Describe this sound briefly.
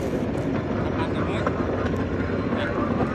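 Bamboo train (norry) running along the track: a steady engine drone and rumble of wheels on the rails, with several brief louder rushes of noise.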